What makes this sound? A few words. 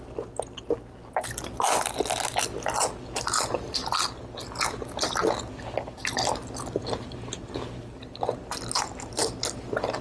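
chewing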